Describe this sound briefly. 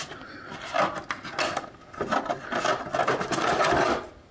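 Scattered light clicks and rubbing of 3D-printed plastic parts being handled, as a printed former is worked into the rim of a printed fuselage shell.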